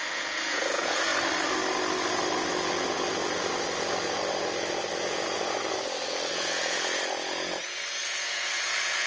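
Two Makita cordless brushless barrel-grip jigsaws, a 40V XGT JV001G and an 18V DJV181, both in soft-start mode, running at once as their reciprocating blades cut through 8x2 timber. One saw finishes its cut and stops about seven and a half seconds in while the other runs on.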